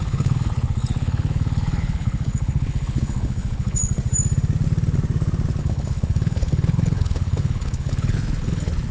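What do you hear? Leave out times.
Single-cylinder trials motorcycle engine idling close by.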